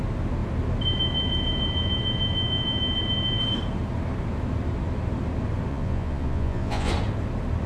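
Class 142 Pacer railcar idling at a stand, heard inside the passenger saloon: a steady low diesel hum, a steady high beep lasting about three seconds, and two short air hisses about a second apart near the end.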